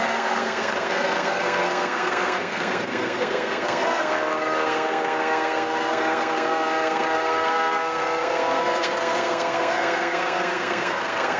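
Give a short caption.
Spec Miata race car's four-cylinder engine running hard at high revs, heard from inside the cockpit.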